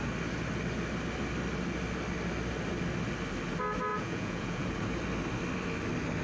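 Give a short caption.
Steady engine and road noise heard from inside a moving car.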